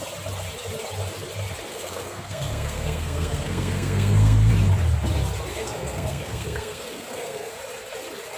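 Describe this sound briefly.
Tap water running into a metal pot while rice is washed in it by hand, water sloshing and splashing.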